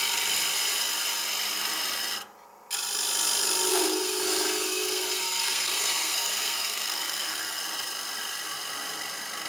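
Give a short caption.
Carbide-tipped lathe finishing tool cutting the inside of a spinning kiln-dried cherry bowl blank.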